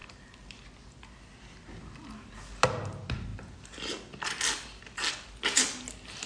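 Sucking and slurping at the shell of a large mantis shrimp held to the lips, drawing the meat out: a sharp click about two and a half seconds in, then a run of short wet slurps about every half second.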